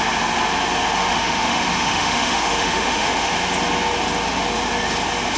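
Diesel engine of a 15-inch-gauge miniature railway locomotive running steadily, with a constant hum.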